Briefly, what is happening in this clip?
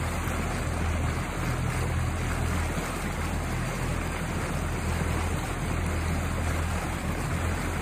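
Steady low hum with a hiss over it, heard aboard a small boat on a lake.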